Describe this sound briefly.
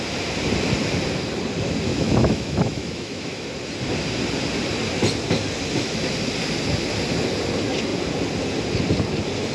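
Train running at speed, heard from aboard: a steady, loud rumble of wheels on rails with a few sharp clicks scattered through it.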